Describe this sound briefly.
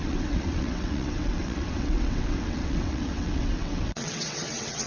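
A steady rushing noise with a heavy low rumble.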